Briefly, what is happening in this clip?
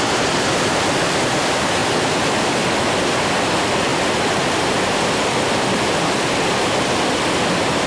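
Floodwater rushing steadily over a flooded road: a continuous, even rush of water.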